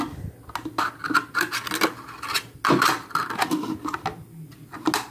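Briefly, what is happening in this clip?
Plastic clicking and scraping as a Sharper Image alarm clock is handled and its parts worked together.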